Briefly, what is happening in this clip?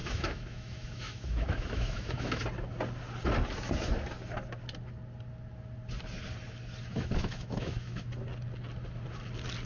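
Cardboard boxes being shifted and knocked about.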